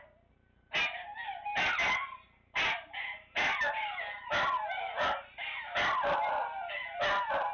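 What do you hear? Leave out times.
A dog singing.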